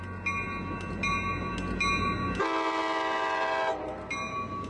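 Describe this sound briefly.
Locomotive horns sounding a series of blasts over the steady rumble of passing trains.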